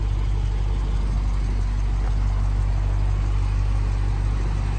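2019 Dodge Challenger R/T Scat Pack's 6.4-litre HEMI V8 idling, a steady low rumble.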